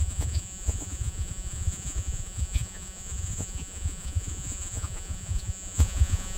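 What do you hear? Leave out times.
A steady, high-pitched, pulsing insect chorus.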